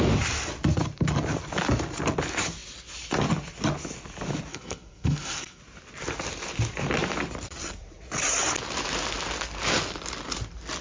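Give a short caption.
A cardboard box is knocked about and opened.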